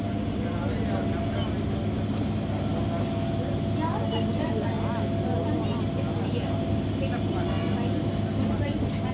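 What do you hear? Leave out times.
Steady running rumble of a suburban electric multiple-unit train, heard from inside the coach.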